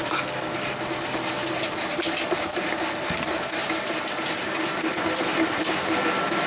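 Hand tap cutting threads in a metal block, turned with a T-handle tap wrench: faint, irregular small clicks and scratchy creaks as the tap cuts and its chips break, with one sharper click near the start.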